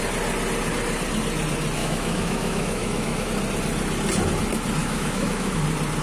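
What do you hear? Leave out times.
A steady engine idling.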